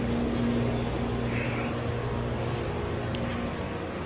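Steady mechanical hum of an electric appliance or blower, holding a few low steady tones, with faint handling rustle.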